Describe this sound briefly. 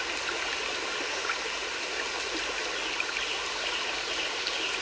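Shallow rocky stream flowing steadily over stones, with many small splashes.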